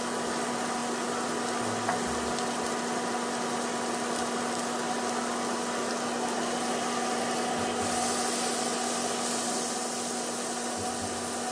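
Steaks searing in butter in a hot frying pan: a steady sizzle, with a steady low hum underneath. The sizzle gets brighter about seven and a half seconds in.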